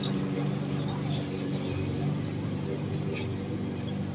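Lawn mower engine running steadily while mowing grass.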